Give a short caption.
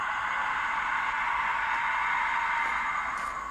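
A clay skull whistle of the pre-Hispanic 'death whistle' kind, blown in one long breath.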